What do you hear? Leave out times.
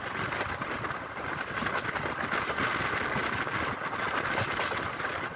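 Pamani Express passenger coach running along the line, heard at an open window: a steady rumble of wheels and rushing air, with sharp clicks of the wheels over rail joints.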